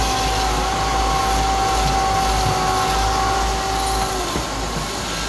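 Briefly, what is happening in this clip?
Belt-driven wood lathe running, with a hand chisel scraping and cutting spinning wood and wood shavings flying.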